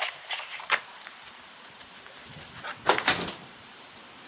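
Paper and cloth handling: a manila envelope and a sheet of speaker grille cloth backed with white paper rustle and slide as the cloth is laid on a wooden speaker baffle. There are several quick rustles in the first second, and a louder rustle a little after three seconds.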